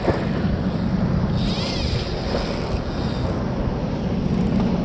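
Wind buffeting the microphone over choppy open sea, a steady low rumble of wind and water, with a brief higher hiss about two seconds in.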